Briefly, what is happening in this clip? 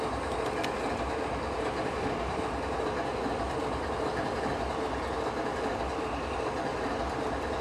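Freight train rolling steadily, its cars' wheels clicking and rumbling over the rails.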